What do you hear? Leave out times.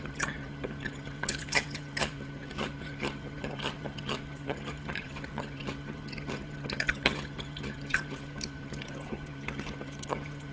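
Close-miked eating: chewing and crunching food, with many short sharp mouth clicks and smacks all through, over a steady low hum.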